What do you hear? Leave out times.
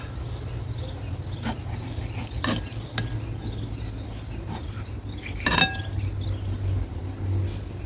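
Kitchen knife knocking and clicking against a ceramic plate while cutting open soft roasted red peppers. A few sharp clinks are scattered through.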